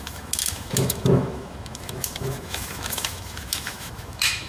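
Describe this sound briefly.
Ratchet wrench clicking in quick runs as the cylinder head bolts of a Kia Picanto engine are broken loose one by one through a long extension and hex socket. A few sharp cracks come as the tight bolts let go.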